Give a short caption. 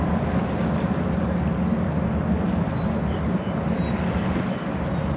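Boeing Jetfoil passing at speed on its foils: a steady low drone under a broad rush of water and wind.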